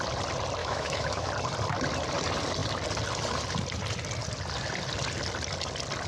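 Chickpea curry simmering in an uncovered aluminium pot, a steady bubbling hiss, with half its water boiled off, while a metal ladle stirs through it; one sharper knock about two seconds in.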